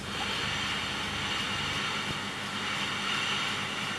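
A man sniffing a glass of cider: one long, steady inhalation through the nose lasting about four seconds as he takes in its aroma.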